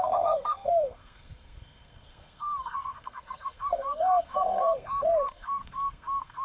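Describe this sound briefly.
Zebra doves and spotted doves cooing.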